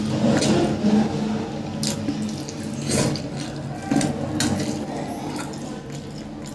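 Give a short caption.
Close-up eating sounds: wet chewing and lip smacks, with fingers squishing curry and rice on the plate, heard as a string of short, irregular wet clicks and squelches over a faint steady hum.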